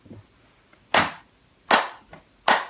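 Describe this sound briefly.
Hand claps.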